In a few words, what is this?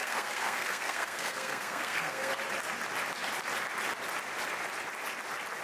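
applause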